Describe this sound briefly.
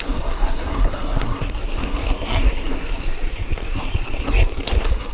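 Mountain bike being ridden along a dirt trail: tyres rolling over the ground, with scattered clicks and rattles from the bike over bumps, under a heavy, steady wind rumble on the microphone.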